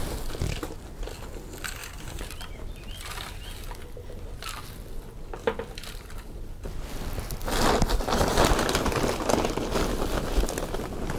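Potting soil being scooped and spread by hand into a plastic seed tray: rustling and crinkling with small scrapes, louder in the last few seconds.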